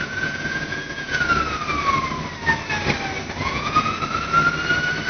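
An emergency-vehicle siren wailing faintly, its tone rising slowly and then falling, twice.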